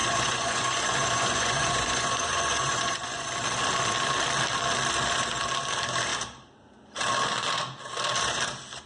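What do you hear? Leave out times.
Hercules 12V cordless drill boring a 1.5-inch hole through a wooden board with a spade bit, a heavy load for a 12-volt drill.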